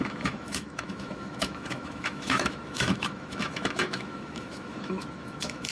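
Lego bricks clicking and snapping as plates and tiles are pried off a small Lego truck cab: irregular sharp clicks, the loudest about two seconds in.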